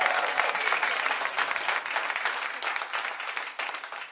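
Crowd applauding and cheering, many hands clapping at once, fading out near the end.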